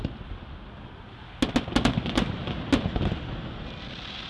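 Aerial firework shells bursting. After a quieter start come several sharp bangs in quick succession from about one and a half seconds in, then smaller pops and a softer hiss near the end.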